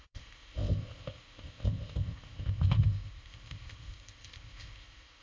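Footsteps crunching on loose creek gravel, starting about half a second in: uneven low thuds with sharp crackling clicks.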